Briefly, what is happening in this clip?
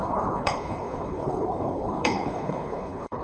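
Steady ride noise inside a moving vehicle.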